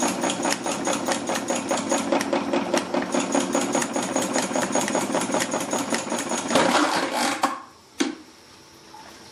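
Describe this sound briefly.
Home-built Stirling engine running with a rapid, even mechanical clatter from its crank and displacer drive.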